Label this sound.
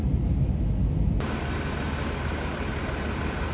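airplane cabin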